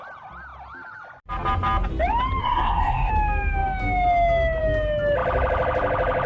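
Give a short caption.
Police car sirens in a string of short cut-together clips, with wailing and yelping tones that glide up and down and switch abruptly from one siren to another.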